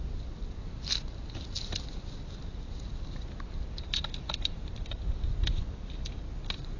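A crow's beak pecking and tapping at food in a feeder dish: irregular sharp taps and clicks, some in quick clusters.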